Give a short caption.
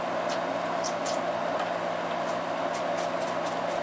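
Deer fawn sucking on a baby bottle's nipple.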